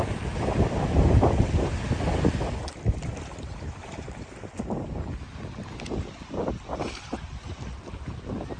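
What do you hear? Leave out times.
Wind buffeting the microphone in irregular gusts, with water lapping underneath.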